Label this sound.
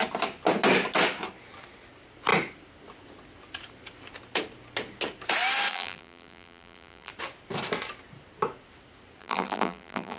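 cordless drill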